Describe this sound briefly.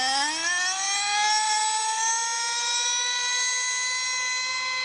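Carson Specter 1:8 RC buggy's small nitro engine at high revs.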